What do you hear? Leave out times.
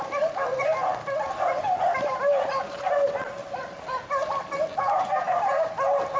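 A pack of beagles baying continuously, many voices overlapping in quick repeated cries, as hounds do when running a rabbit's scent trail.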